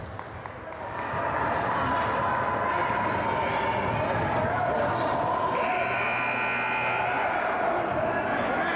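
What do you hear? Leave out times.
Basketballs bouncing on a hardwood gym floor with players' voices echoing in a large hall.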